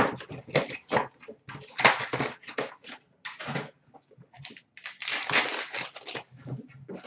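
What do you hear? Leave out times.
Upper Deck hockey card box and packs being torn open by hand: a string of irregular crinkling and tearing bursts of cardboard and foil pack wrappers.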